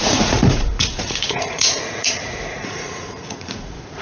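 Hands handling and turning a cardboard shipping case on a table: a scraping, rustling noise in the first second, then two sharp clicks about half a second apart.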